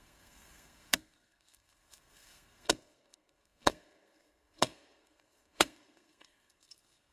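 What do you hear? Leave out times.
Hatchet chopping into a stick of wood braced on a log: five sharp strikes.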